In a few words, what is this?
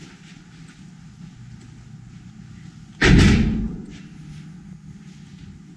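door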